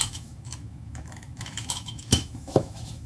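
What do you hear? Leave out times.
Paper worksheet rustling as it is handled and shifted on a desk, with several small clicks and taps from pens being swapped and set down.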